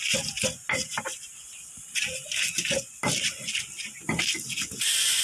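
Stone pestle grinding onion, garlic and red chillies in a stone mortar: irregular knocks and squashing scrapes of stone on stone. Large onion slips under the pestle when ground. Near the end the sound switches to a steady hiss of water boiling in a wok.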